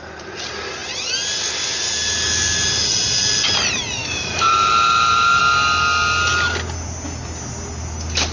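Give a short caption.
Stryker powered ambulance cot and its autoloader running their electric-hydraulic motors as the cot is unloaded.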